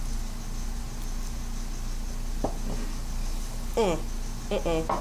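Steady low electrical hum, with a few short wordless vocal reactions from people who have just downed a shot of tequila, near the middle and end.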